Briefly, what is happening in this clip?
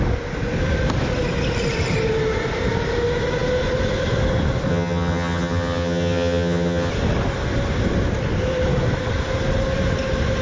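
Electric go-kart's motor whining steadily as the kart laps, its pitch slowly rising and falling with speed, over a heavy rumble of tires and wind.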